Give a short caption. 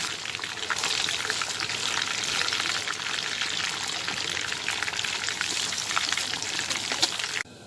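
Spice-battered fish pieces deep-frying in hot oil, a steady sizzle.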